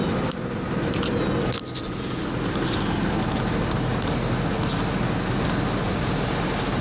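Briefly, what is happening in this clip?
Caterpillar 535D grapple skidder's diesel engine idling steadily.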